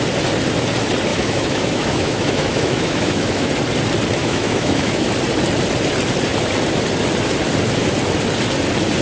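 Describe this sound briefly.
Rushing water, a steady unbroken hiss without change.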